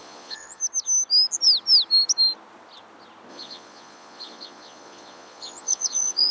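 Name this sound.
bird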